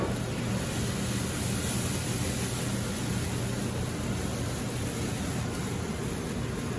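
Port and red wine reducing in a sauté pan on a gas burner while the alcohol burns off in flames: a steady sizzling, rushing hiss with a low hum beneath.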